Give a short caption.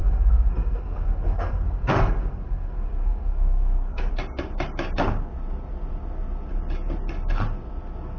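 Steel pieces knocked and set down on a steel workbench.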